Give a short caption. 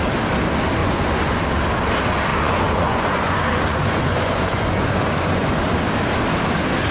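BNSF double-stack intermodal train rolling steadily past, the wheels of its loaded container well cars running over the rails in a continuous, even noise.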